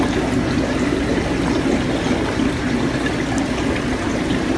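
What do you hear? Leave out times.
Aquarium water trickling and running steadily, over a low steady hum.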